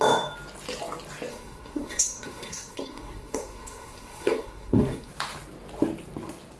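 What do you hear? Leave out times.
A spoon stirring thick semolina cake batter in a stainless steel mixing bowl: irregular scrapes and knocks of the spoon against the metal.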